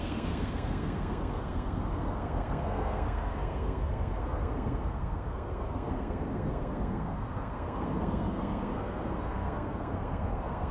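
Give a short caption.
Steady city street traffic noise, vehicles passing with a continuous low rumble that swells and fades gently.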